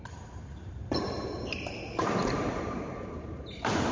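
Badminton rackets striking a shuttlecock in a rally: about four sharp hits roughly a second apart, each echoing in a large hall.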